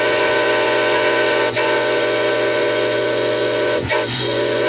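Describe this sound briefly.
Multi-chime whistle blown on compressed air, sounding a loud chord of several notes held for long stretches. About half a dozen times the blow is briefly cut back and reopened, so the chord dips and sounds again.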